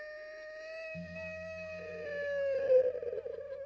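A monk's singing voice holds one long high note of an Isan sung sermon (thet lae) into a microphone, sagging slightly in pitch near the end. A low steady drone joins about a second in.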